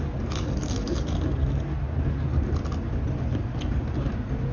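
Crisp, irregular crunching of thick ghost pepper potato chips being bitten and chewed, over a steady low hum.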